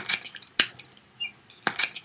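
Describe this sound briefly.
Plastic clicking from a Respimat soft mist inhaler being primed over and over: the clear base twisted with runs of ratchet clicks until it clicks into place, the cap flipped, and the dose release button pressed with a sharp click, in three rounds. A few short high squeaks come in among the clicks.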